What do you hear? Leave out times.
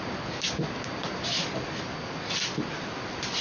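Dancer's bare feet on a smooth floor: irregular soft thuds and brief slides and scuffs, scattered through a steady background hiss.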